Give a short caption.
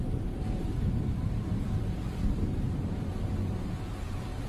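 Cyclone-force wind with heavy rain lashing the trees: a loud, deep, steady rush.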